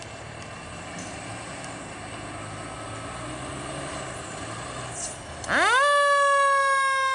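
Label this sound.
fire truck siren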